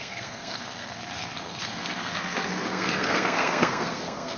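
A motorcycle passing on the road, its engine hum swelling to its loudest about three and a half seconds in and then fading.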